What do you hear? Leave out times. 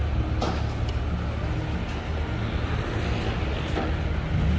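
Kubota L5018 tractor's diesel engine running as the tractor is driven up steel loading ramps onto a truck bed.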